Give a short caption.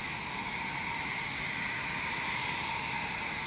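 Eurofighter Typhoon jets' twin EJ200 turbofan engines running at taxi power: a steady rushing noise with several high whining tones.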